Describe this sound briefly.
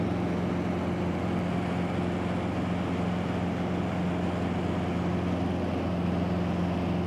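High-wing light aircraft's piston engine and propeller running at a steady cruise, heard inside the cabin as a loud, even drone with a constant pitch.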